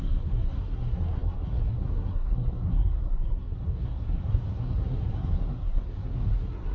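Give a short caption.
Vehicle travelling along a road: a steady low engine and road rumble, with wind buffeting the microphone.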